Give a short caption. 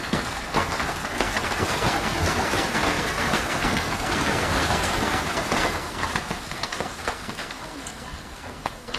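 Heavy hail pelting a swimming pool and concrete patio: a loud, dense roar of countless hailstone impacts with sharp cracks.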